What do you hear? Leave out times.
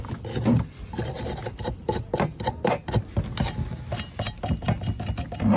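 Brake caliper parts being scrubbed clean by hand to get caked-on dirt off: irregular rubbing and scraping strokes mixed with sharp clicks of the metal parts being handled.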